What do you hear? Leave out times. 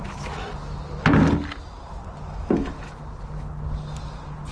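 Hands working through a tipped-out block of potato-bucket soil in a wheelbarrow, with soil rustling and several sharp knocks on the barrow and a plastic tray.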